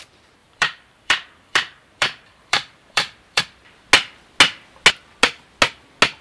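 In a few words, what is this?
wood chopping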